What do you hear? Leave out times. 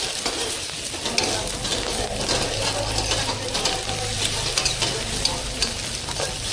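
Shrimp and pad thai ingredients sizzling steadily as they fry in a hot pan, stirred through with a utensil that gives small scrapes and clicks.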